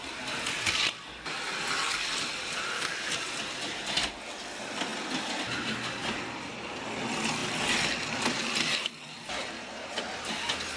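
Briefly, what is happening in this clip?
HO-scale AFX slot cars running laps: the whirr of their small electric motors and wheels on the plastic track swells several times as the cars come past and fades between passes.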